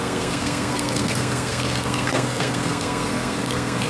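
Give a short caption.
Battered ivy gourd pieces deep-frying in hot oil in a cast-iron kadai: a steady sizzle with many small crackles, over a faint steady hum.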